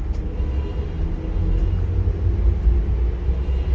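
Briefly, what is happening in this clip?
Steady low rumble of street traffic, with faint engine tones rising and falling over it.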